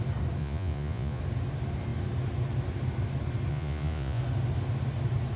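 Steady low roar of the glassblowing shop's furnace and glory hole running at working temperature.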